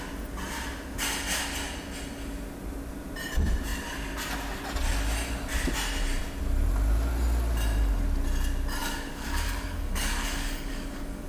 cologne, mainzerstr, altenpflegeheim, küche - dish-washing room
open window of the home of the aged.
recorded june 4, 2008 - project: "hasenbrot - a private sound diary"